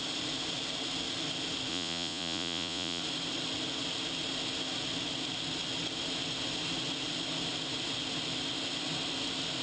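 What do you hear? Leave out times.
Military jet in flight heard from inside the cockpit: steady engine and airflow noise with a constant high whine.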